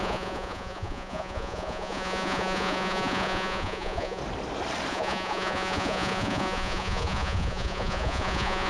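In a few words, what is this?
waves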